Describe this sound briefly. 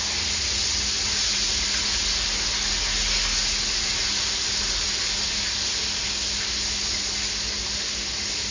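Chicken frying in oil in a skillet, a steady sizzle.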